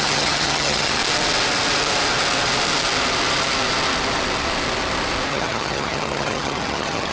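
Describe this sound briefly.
The nine Merlin 1D engines of a Falcon 9 first stage climbing away just after liftoff: a loud, steady, dense rocket noise.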